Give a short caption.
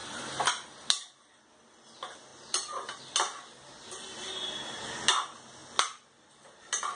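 Metal spoon stirring chicken pieces and chopped tomato in a metal pressure cooker, with repeated clinks and knocks against the pot. The clinks come in quick runs.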